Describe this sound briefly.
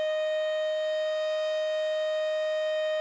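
Federal Signal Model 7B outdoor warning siren sounding on test: it finishes winding up.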